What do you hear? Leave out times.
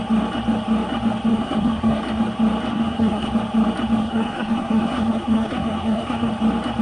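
High-pressure PCP air compressor running steadily, a fast, even pulsing hum, as it pumps the airgun's 180cc air cylinder up past 150 bar.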